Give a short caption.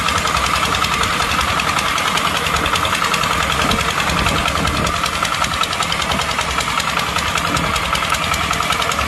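Kubota tractor's diesel engine running steadily, working a plow.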